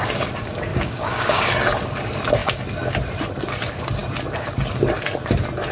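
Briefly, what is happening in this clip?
Wooden spatula stirring and scraping a steel pot of thick, bubbling xalwo, with irregular plops and scrapes.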